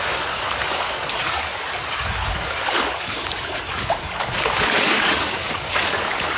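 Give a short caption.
A flock of gulls calling in many short, high, repeated notes over the steady wash of small waves on the shore.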